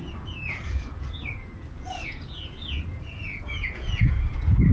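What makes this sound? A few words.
bird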